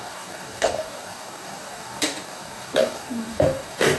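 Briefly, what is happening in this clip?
Metal spoon stirring food in a pressure cooker pot, clinking and scraping against the metal, with a faint sizzle.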